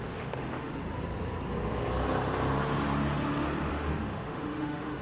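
A motor vehicle's engine running, growing louder about one and a half seconds in and easing off again toward the end.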